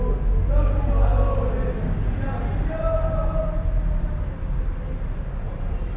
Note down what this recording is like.
singing guys in the streets of Gijon